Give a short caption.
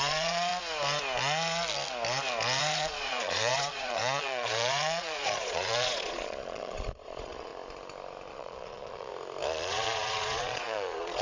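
Two-stroke chainsaw with a barker attachment stripping bark off a fir log, its engine revving up and down in quick repeated swells as it is worked along the log.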